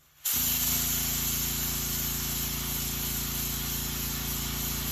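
Airbrush spraying paint for a shad dot on a crankbait: a loud, steady hiss that starts suddenly about half a second in, over a steady low hum.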